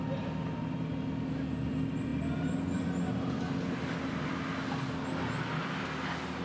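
Suzuki Jimny's engine running at a steady speed, with a rush of hissing noise building in the second half.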